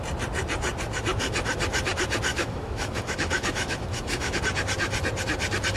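Auger bit turned by hand, boring down into a log: a rapid, even rasping of the bit cutting wood, about six strokes a second, with a short pause about two and a half seconds in.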